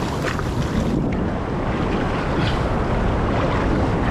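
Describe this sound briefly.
Ocean surf washing and foaming around a boat's hull in shallow water, with wind buffeting the microphone.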